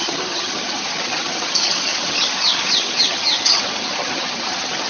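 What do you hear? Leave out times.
Potato fries deep-frying in hot oil in a kadai: a steady, even sizzle. A few clicks and scrapes of a wire skimmer against the pan.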